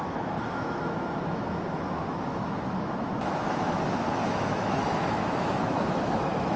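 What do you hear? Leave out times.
Steady road traffic noise from city streets, a continuous even rumble with no single vehicle standing out.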